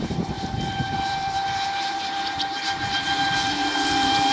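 Traxxas Spartan RC speed boat's brushless electric motor running flat out on 6S power: a steady high-pitched whine that creeps up slightly in pitch and grows louder near the end, over a rough rushing noise of the hull on the water.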